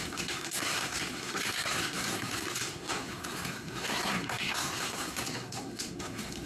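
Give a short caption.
Plastic food bags rustling and crinkling as they are handled and emptied, with irregular light clicks and taps.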